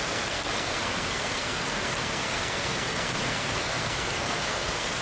São João, Portugal - Thunderstorm, Lisbon